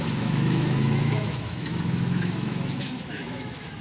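A motorcycle engine running close by, swelling about a second in and then fading, with people talking in the background.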